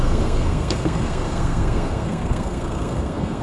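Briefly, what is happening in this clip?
Cero electric cargo bike being ridden over city pavement: steady low rushing of wind on the microphone and tyre noise.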